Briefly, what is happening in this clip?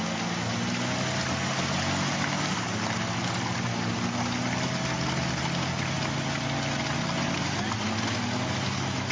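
A 4x4's engine running hard, revs rising and falling as the vehicle works to get through deep mud.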